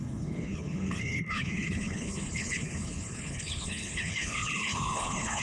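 Indian peafowl calling: short, arching wails about a second in, then more calls that come thicker and a little louder toward the end, over a steady outdoor hiss.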